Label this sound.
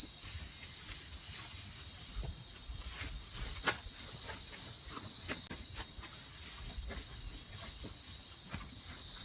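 insects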